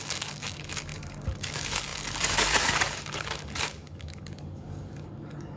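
Thin plastic piping bag crinkling and rustling as whipped cream is spooned into it and the bag is handled. It is loudest about one and a half to three seconds in, then quieter.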